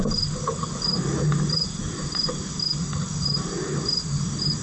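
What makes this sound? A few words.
cricket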